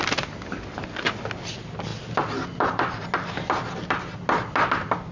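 Chalk writing on a blackboard: a quick irregular string of sharp taps and short scratchy strokes, thickest from about halfway through.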